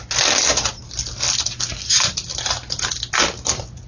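Foil wrapper of a Yu-Gi-Oh booster pack being torn open by hand and crinkled, in several short crackling rips with brief pauses between them.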